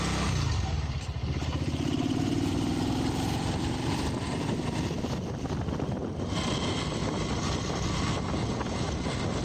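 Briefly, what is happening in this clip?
Motorcycle engine running while riding, heard from the rider's seat: its pitch climbs as the throttle opens and sinks as it is eased.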